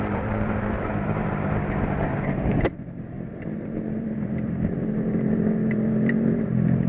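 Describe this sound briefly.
Honda CS1's 125 cc single-cylinder four-stroke engine running while riding, heard over a rushing noise of travel.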